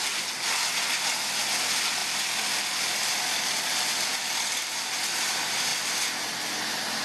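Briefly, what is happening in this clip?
Bandit trailer-mounted wood chipper running steadily at working speed while branches are fed in and chewed into chips.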